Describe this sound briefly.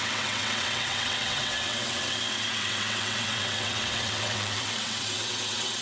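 Belt grinder running, its abrasive belt grinding a forged steel nutcracker arm.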